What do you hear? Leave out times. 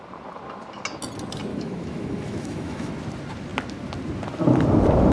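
Thunderstorm.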